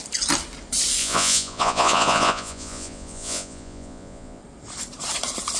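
Small cardboard blind box being handled and turned in the fingers, with card rubbing and rustling. A quick run of sharp clicks about two seconds in is the loudest part.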